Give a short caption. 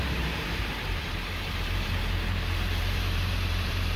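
Ford 7.3L Power Stroke V8 turbodiesel just fired on a hot restart, heard from inside the cab.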